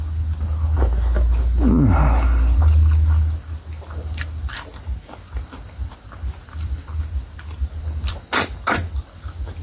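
Eating sounds of a person eating by hand: scattered sharp mouth clicks and smacks, the loudest a pair in quick succession about eight and a half seconds in, after a brief low murmur of the voice about one and a half seconds in.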